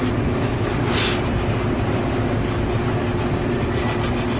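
Red colored pencil scratching softly on drawing paper in quick, light shading strokes, with one brief louder hiss about a second in.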